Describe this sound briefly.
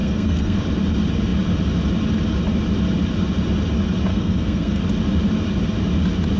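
Steady low rumble of the Audi A8's W12 engine idling, heard from inside the cabin, unchanging throughout.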